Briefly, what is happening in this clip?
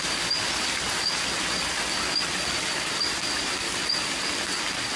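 Steady rain falling on rainforest foliage.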